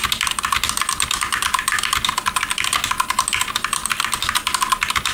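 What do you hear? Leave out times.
Rapid typing on a GMMK Full Size mechanical keyboard with Gateron Red linear switches and HyperX keycaps.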